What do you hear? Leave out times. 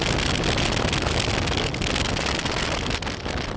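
Wind rushing over the microphone of a moving motorcycle, with a low rumble underneath.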